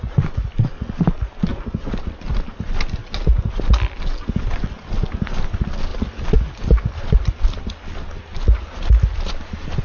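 A hiker's footsteps at a steady walking pace, about two knocks a second, on a wooden boardwalk and then a leaf-covered dirt trail.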